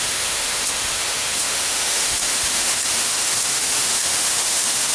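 Ferro rod being struck again and again, a short sharp scrape about every two-thirds of a second, in an attempt to throw sparks into tinder that will not catch. Under it runs a steady hiss of wind and outdoor noise.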